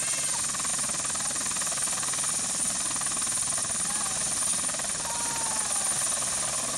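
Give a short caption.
Turbine helicopter running on the ground with its rotor turning: a steady high turbine whine over a low hum.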